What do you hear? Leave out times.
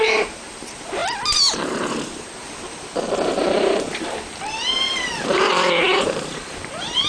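Young kittens mewing.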